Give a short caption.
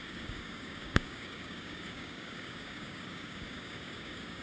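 Wind buffeting the microphone over the steady rush of a shallow river.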